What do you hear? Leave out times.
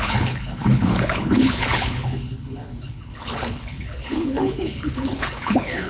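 Muddy floodwater splashing and sloshing around a small plastic kayak, mixed with voices making brief wordless sounds.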